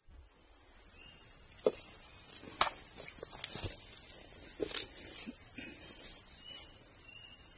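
Steady high-pitched drone of insects, with a few light clicks and rustles over it.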